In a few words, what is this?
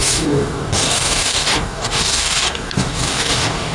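comb scraping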